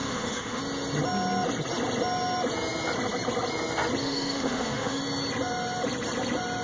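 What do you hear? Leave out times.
Monoprice Maker Select 3D printer printing at 70 mm/s: its stepper motors whine in short tones that jump from pitch to pitch with each move of the print head, over a steady hiss.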